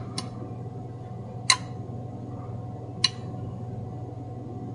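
A few sharp clicks over a steady low hum. The loudest click comes just under two seconds in and another about three seconds in.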